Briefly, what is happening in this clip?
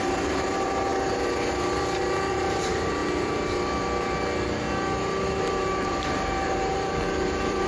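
Amada HA-16S horizontal band saw running: a steady machine hum with several steady tones through it.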